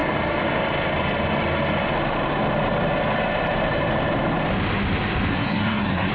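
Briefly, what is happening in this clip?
Angle grinder cutting into a steel motorcycle frame: a loud, steady whine of several pitches over a dense rasp of metal being ground.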